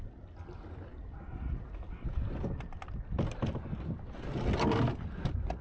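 Wind buffeting the microphone, with knocks and scrapes from a kayak being handled on rock and climbed into. A louder rush of hull or gear against the rock comes about five seconds in.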